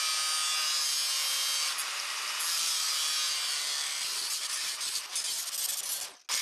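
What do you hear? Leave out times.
Angle grinder cutting away steel on a car's front crossmember to clearance it for a relocated steering rack.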